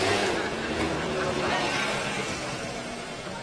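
Street ambience with people talking indistinctly and a motor scooter going past near the start.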